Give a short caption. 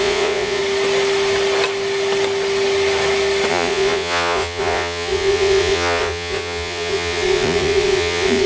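Numatic Henry Wash vacuum cleaner running steadily: a constant motor whine over a rush of airflow, with a few light knocks along the way.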